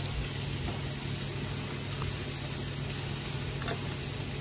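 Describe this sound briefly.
A knife scoring slits into a whole raw snapper on a plate, heard only as a few faint ticks against a steady background hiss and low hum.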